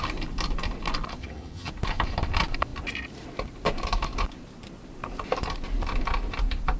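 Small screwdriver driving the casing screws back into the plastic case of a Sanyo MGR61 personal cassette player: faint clicking and scratching in short bursts, with pauses between screws.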